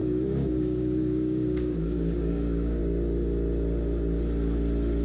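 Kawasaki ZX-25R's 250 cc inline-four running at low revs through a loud Austin Racing aftermarket exhaust, a steady note that changes slightly about two seconds in as the bike moves off.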